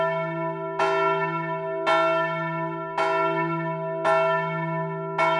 Rue du 13 Août, Tourouvre au Perche, France - Tourouvre au Perche - Église St-Aubin
Tourouvre au Perche (Orne)
Église St-Aubin
Volée cloche 2